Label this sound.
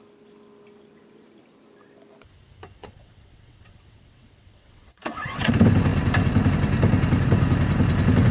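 water pump engine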